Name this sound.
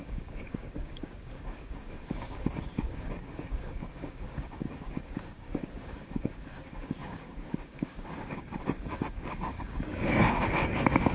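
wind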